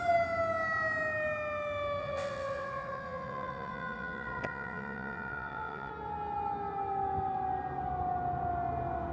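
Fire engine's Federal Q2B mechanical siren, spun up sharply at the start, then winding down in one long, slowly falling wail.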